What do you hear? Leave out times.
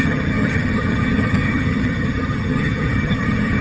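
1988 Jeep Wrangler YJ's engine running steadily at low speed as it crawls over a rocky trail.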